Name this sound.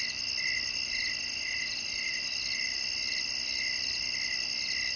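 cricket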